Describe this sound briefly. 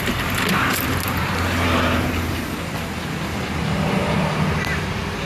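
Keys jangling and clicking at a door's deadbolt.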